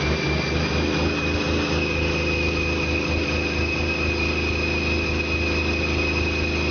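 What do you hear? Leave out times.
Cummins QSM11 inline-six diesel engine running on a test stand above idle, its speed raised in steps.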